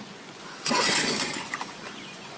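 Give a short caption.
Small gasoline outboard motor being pull-started.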